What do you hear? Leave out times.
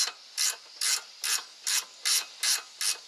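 Hand ratchet wrench clicking as it turns a rear brake caliper bolt.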